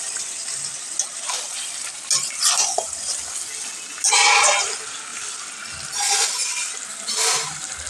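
A metal spatula stirring and scraping chicken masala around a metal kadai in irregular strokes, the loudest a longer scrape about three and a half seconds in. Underneath is a faint sizzle of the masala frying in oil as it is bhuna-fried.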